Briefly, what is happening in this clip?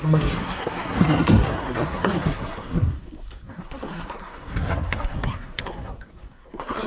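Wind buffeting the microphone over water slapping against a small boat's hull, with irregular knocks and rattles of fishing gear being handled.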